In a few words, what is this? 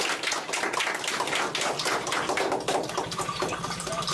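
knocks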